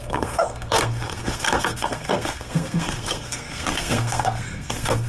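Trading card pack being opened and its cards handled: the wrapper crinkles and the cards snap and slide against each other in an irregular run of sharp crackles and ticks.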